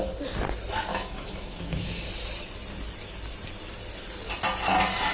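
Thick tomato chutney bubbling and sizzling as it simmers in a pan. A sharp clink sounds near the start as the steel lid is lifted off with a cloth, and there are a few louder bubbling pops near the end.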